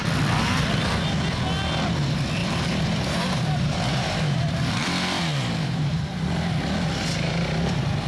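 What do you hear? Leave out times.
Several dirt bike engines revving hard, their pitches rising and falling and overlapping as the bikes climb a steep, loose dirt hill.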